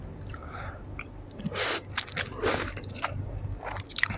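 Close-up mouth sounds of eating spicy black instant noodles: wet slurps of noodle strands, the longest about one and a half and two and a half seconds in, between smacks and chews.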